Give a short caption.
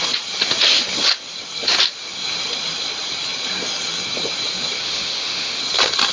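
Welding torch hissing steadily as a steel tube is welded onto a bicycle frame, with short sharp clicks here and there.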